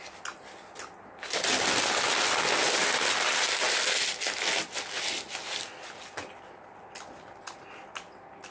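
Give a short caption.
Eating sounds while the last scraps of a sandwich are picked up and chewed: small clicks and rustles throughout.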